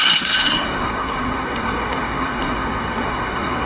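A brief, bright jingling clink of glass chain links knocking together on a graphite rod, dying away within the first second. After it comes the steady hiss of a Bunsen burner flame.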